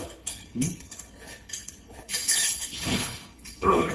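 Metal spoons clinking and scraping against ceramic bowls in a few short, scattered knocks while people eat.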